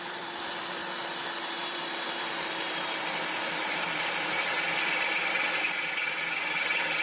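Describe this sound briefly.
Cordless drill running steadily at constant speed with its bit in a rubber-matted floor cover.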